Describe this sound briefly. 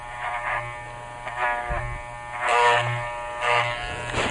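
Electric dog clippers buzzing steadily as they shave a dog's coat, swelling briefly in tone a few times as the blade works through the fur.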